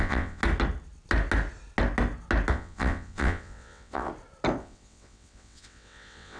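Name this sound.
mallet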